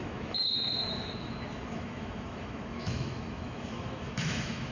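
Referee's whistle blown once, a short shrill blast about half a second in, then a volleyball being hit twice, two sharp smacks about a second and a half apart, in a reverberant gym.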